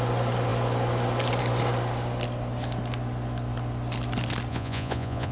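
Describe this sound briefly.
Saltwater aquarium water running steadily with a trickling, pouring rush over a constant low pump hum.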